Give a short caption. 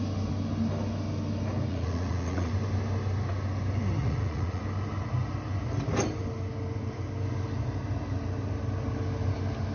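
Hitachi Zaxis 210F amphibious excavator's diesel engine running steadily while the machine digs.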